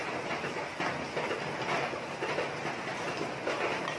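Soda-based sauce boiling and sizzling in a frying pan around a whole chicken, a steady crackle with many small pops.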